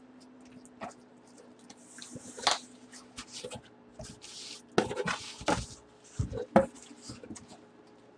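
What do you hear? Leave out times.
Cardboard box being handled and moved about: irregular bumps and clicks with several bursts of scraping, rustling noise. A faint steady hum sits underneath.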